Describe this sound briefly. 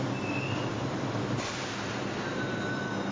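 New York City Subway R62 train humming steadily at the platform.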